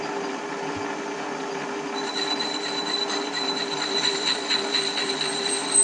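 Metal lathe running with a steady motor and gear hum. About two seconds in, a high squeal and scraping join as the cutting tool takes the sharp edge off a turning aluminum wheel spacer, growing louder. The lathe's hum cuts off near the end.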